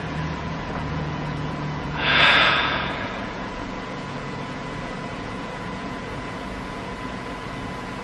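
A man letting out a long breath, a sigh of about a second, starting about one and a half seconds in, over a low steady hum.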